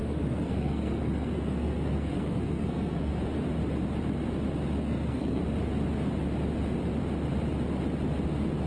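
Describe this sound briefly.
Cessna 172's piston engine and propeller running steadily in flight, a loud unbroken drone.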